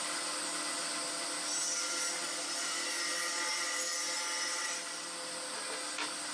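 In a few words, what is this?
power tool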